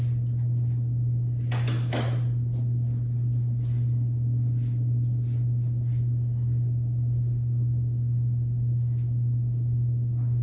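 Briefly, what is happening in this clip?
A steady low hum with a few faint knocks and clicks from someone moving about and handling a pool cue at a pool table.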